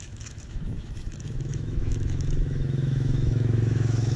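A motorcycle engine running close by, coming in about one and a half seconds in and holding a steady low pitch. Before it, at the start, a paper food wrapper crinkles.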